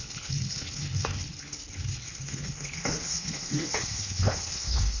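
Scrambled egg with garlic and leek sizzling in hot oil in a frying pan, louder from about halfway through. A wooden spatula knocks and scrapes against the pan a few times as it is stirred.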